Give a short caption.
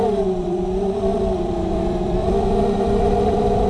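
The four brushless motors and 5-inch propellers of a 250-size FPV racing quadcopter whining as it flies, heard from its onboard camera.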